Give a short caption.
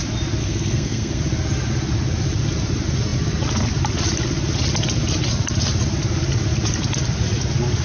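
Steady outdoor background rumble like road traffic.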